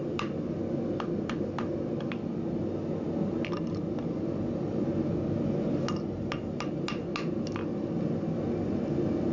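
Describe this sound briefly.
Irregular, widely spaced hammer blows on a hot axe head held on a drift against the anvil, some with a short metallic ring.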